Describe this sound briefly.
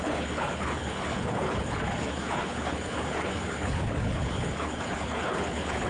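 A steady rumbling noise with irregular faint clattering, with no speech.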